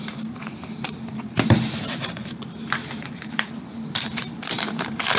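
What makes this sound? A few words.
card pack wrapper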